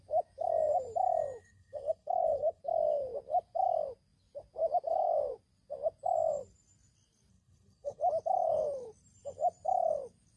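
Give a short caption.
Spotted doves cooing over and over in deep, repeated phrases, with short pauses between runs. Faint high chirps of small birds sound above them.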